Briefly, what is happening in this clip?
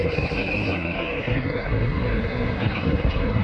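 Electric go-kart at racing speed: its motor whines, rising and falling in pitch as it speeds up and slows, over a constant rumble from the kart on the concrete floor. Its tyres squeal briefly, again and again, as it is thrown through the corners.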